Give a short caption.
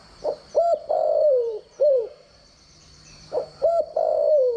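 Spotted dove cooing.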